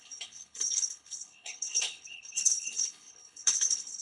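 A fabric cat tunnel rustling and a feather wand toy swishing against it as a cat scrambles and bats inside, in several short, loud rustles about a second apart.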